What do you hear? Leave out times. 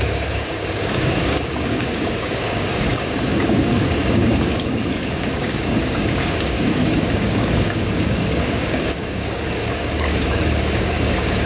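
Heavy rain pouring steadily, with a low rumble of thunder coming and going underneath.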